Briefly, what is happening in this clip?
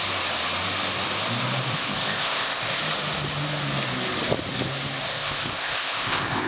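Toyota Land Cruiser 4x4 engine revving up and down again and again while driving through a deep muddy water crossing, with water rushing and splashing around the vehicle.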